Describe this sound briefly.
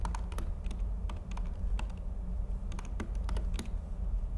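Typing on a computer keyboard.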